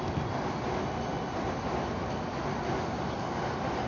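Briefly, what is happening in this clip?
Steady, even rushing noise with no distinct events.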